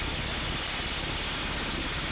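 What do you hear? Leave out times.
Truck-mounted air hammer drilling an 18-inch hole through solid rock, with compressed air blowing the rock dust out of the hole. Loud and steady, without a break.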